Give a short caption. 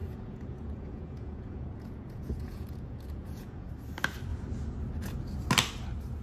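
Unboxing handling noise.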